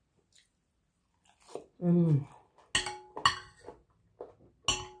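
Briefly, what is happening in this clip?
Metal fork, knife and spoon clicking and scraping against a ceramic plate, some strikes leaving a short ring, with chewing sounds between the strikes.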